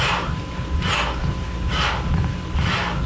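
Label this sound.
breathing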